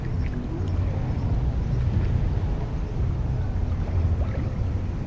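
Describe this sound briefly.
Light water splashing and lapping as a toddler wades and paddles his hands in a shallow pool, over a steady low rumble.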